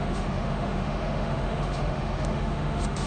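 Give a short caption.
John Deere 6330 tractor's diesel engine running steadily, heard inside the closed cab while driving on the road.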